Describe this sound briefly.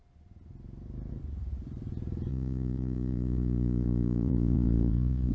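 Honda FMX 650's single-cylinder four-stroke engine, on open Giannelli exhausts with the dB-killers removed, approaching from a distance.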